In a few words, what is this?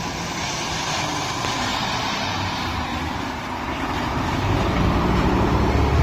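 fire engine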